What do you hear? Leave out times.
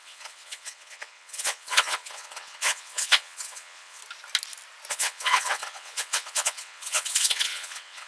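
Small steel nuts and bolts being handled and fitted on a swivel stool's chrome frame and seat plate, making a run of irregular light metallic clinks and clicks.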